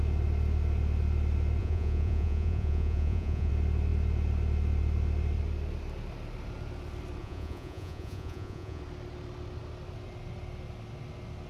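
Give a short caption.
Carrier 25HCE4 two-ton heat pump outdoor unit running, its condenser fan and compressor giving a steady hum with a few faint steady tones.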